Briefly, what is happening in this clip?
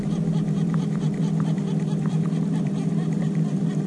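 Bow-mounted electric trolling motor running with a steady hum.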